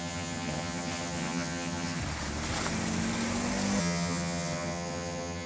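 Suzuki Vitara 4x4's engine working hard as it pushes through thick pond ice, with water and broken ice splashing around it. The engine note rises to its loudest about four seconds in.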